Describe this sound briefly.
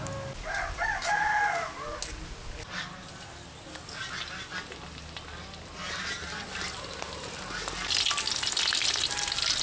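Rice-paper-wrapped shrimp rolls deep-frying in a wok of hot oil.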